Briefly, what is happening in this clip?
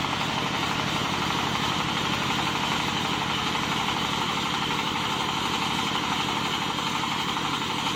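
Silage round baler and wrapper machine running steadily, a loud continuous mechanical drone.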